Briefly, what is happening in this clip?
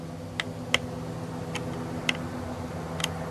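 Light clicks of a small screwdriver turning the trigger adjustment screw of a Benjamin Trail Nitro Piston 2 air rifle.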